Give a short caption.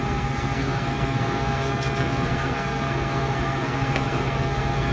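Steady machine hum of a commercial refrigeration unit running, its compressor and condenser fan giving a constant low drone with a fainter steady higher tone, and a few faint ticks.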